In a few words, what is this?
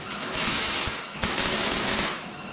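welder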